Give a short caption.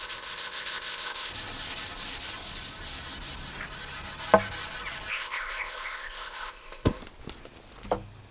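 Green abrasive pad rubbing hard wax oil into a stained pine plank in quick back-and-forth strokes.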